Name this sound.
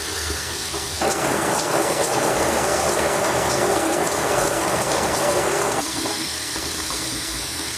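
faucet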